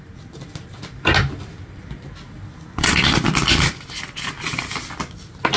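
Thick-cardstock Black Tarot deck being riffle shuffled: a quick run of card flicks lasting just under a second in the middle, with a short rustle of cards before and another near the end.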